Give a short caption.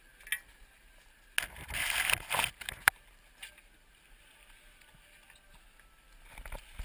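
A hooked mahi-mahi thrashing and splashing at the surface beside the boat.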